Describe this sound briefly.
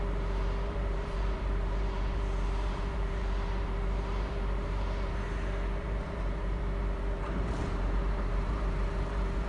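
Steady low vehicle hum of buses in a bus garage.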